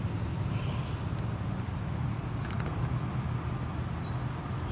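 Steady low engine hum from a running motor, even throughout, over a light background hiss with a few faint ticks.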